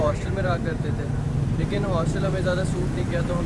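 A young man talking, over a steady low background rumble.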